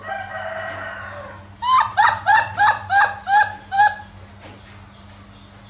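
Infant macaque crying: a fainter wavering call, then a run of seven short, loud, high-pitched cries, each rising and falling in pitch, about three a second.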